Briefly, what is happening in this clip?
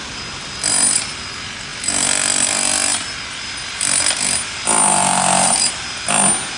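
Pneumatic chipping hammer breaking up the old stone of stoop steps, running in repeated short bursts with brief pauses between.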